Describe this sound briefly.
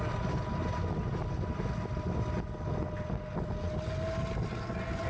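MDmot diesel railcar running along the line.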